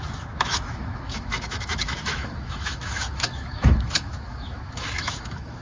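Fillet knife cutting through a fish on a metal cleaning table: a run of short crisp slicing and scraping sounds over a low steady rumble, with one dull thump about two-thirds of the way through.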